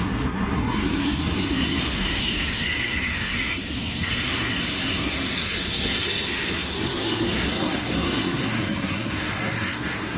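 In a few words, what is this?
freight train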